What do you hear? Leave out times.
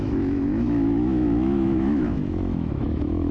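KTM EXC-F 350 dirt bike's single-cylinder four-stroke engine being ridden hard, revving up and down as the throttle opens and closes.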